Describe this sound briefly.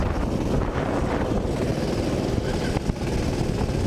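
Go-kart engine running under race load with heavy wind buffeting on the onboard microphone.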